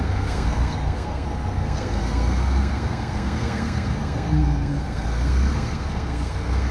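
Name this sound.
bus engine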